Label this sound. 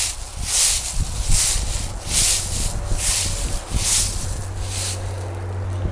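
footsteps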